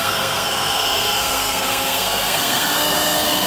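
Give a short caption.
Handheld power polisher with a polishing pad running on a gelcoat panel with compound: a steady motor whine.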